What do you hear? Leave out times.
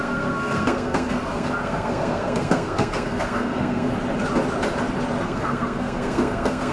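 Diesel locomotive hauling a passenger train at speed, heard from just behind it: a steady engine hum over the continuous rumble of wheels on track, with scattered clicks over rail joints.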